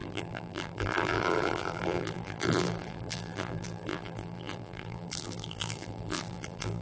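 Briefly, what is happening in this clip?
Close-up eating sounds: a person chewing and crunching food, with a metal spoon and fork clinking and scraping on a tray. The sounds come in irregular clusters of short crunches and clicks.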